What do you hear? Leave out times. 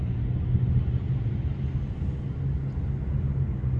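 A steady low rumble of distant engines.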